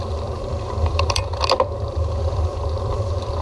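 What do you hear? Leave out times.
Steady low rumble of wind and road noise on the microphone of a camera riding along on a bicycle.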